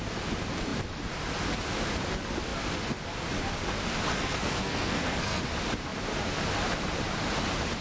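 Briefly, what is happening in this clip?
Wind buffeting the camera microphone: a loud, steady rushing that covers the other sounds.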